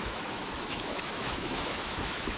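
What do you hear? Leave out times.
Whitewater rushing and splashing right around a kayak running a rapid, with wind buffeting the microphone.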